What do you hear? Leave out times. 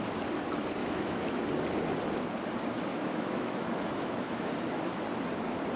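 Steady rush of running, splashing stream water.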